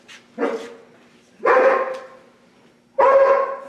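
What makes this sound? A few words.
dog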